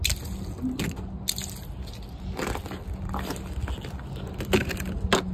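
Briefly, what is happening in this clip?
A thin glaze of ice cracking and crunching as fingers press it and peel it off a car's painted body panels, in many irregular sharp snaps.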